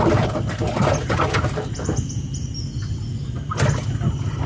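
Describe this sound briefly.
Birds chirping faintly.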